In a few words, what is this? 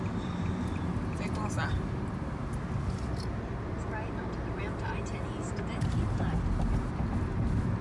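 car interior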